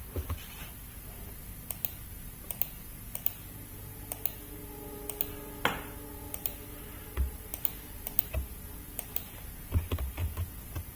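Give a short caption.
Computer keyboard keys and mouse buttons clicking at irregular intervals, with short runs of typing as values are entered into pattern-drafting software.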